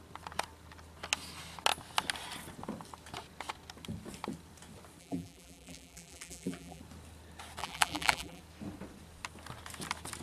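Two kittens play-fighting on a hardwood floor: irregular light taps, scuffles and claw clicks, bunched about one and a half seconds in and again near the end.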